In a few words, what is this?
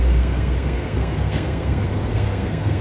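vehicle engine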